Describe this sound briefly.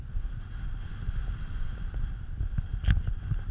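Strong gusty wind buffeting the microphone: a low, uneven rumble that surges and eases with the gusts.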